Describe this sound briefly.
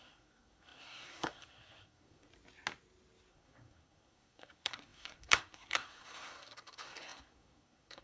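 Thick glossy board pages and cardboard flaps of a pop-up book being handled: several short swishes of pages turning, with sharp taps and clicks as the boards and flaps flip over and land.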